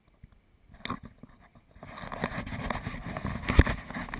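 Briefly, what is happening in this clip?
Sea kayak being paddled on calm water: paddle blades dipping and water splashing around the hull, over a steady low rumble of wind on the microphone. There is a brief lull early on.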